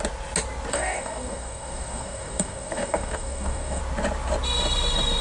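Light metallic clicks and taps of a screwdriver and small parts as the screws of a mixer grinder motor's bush bracket are tightened, the sharpest tap about three quarters of half a second in. Near the end a brief high-pitched whine sounds for about a second over a low steady hum.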